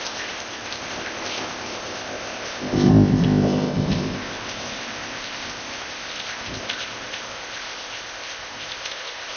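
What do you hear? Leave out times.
Steady rain falling hard onto the street.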